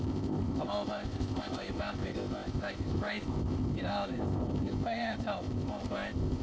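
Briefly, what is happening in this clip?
Dirt bike engine idling steadily, with voices talking over it.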